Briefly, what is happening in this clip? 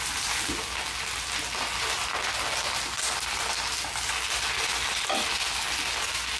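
Pajeon (a Korean squid and green-onion pancake) sizzling in oil on an electric griddle, a steady hiss broken by short clicks and scrapes of chopsticks against the pan.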